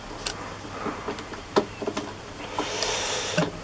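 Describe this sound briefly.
Scattered light clicks and taps of a dial test indicator and its holder being handled and repositioned against a wooden sanding disc.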